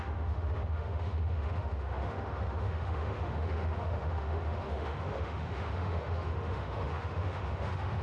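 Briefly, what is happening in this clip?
Big Thunder Mountain Railroad mine-train roller coaster running along its track, heard from aboard: a steady low rumble with the clatter of the wheels.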